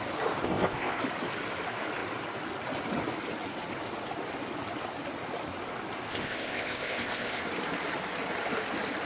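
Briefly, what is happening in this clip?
Shallow rocky stream running and babbling over stones and small cascades.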